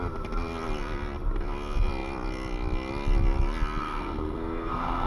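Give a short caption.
Small two-stroke moped engine at racing speed, revving up and falling back over and over as the rider works the throttle and gears.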